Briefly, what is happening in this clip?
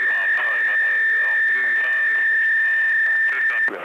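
Aircraft radio in the cockpit headset feed.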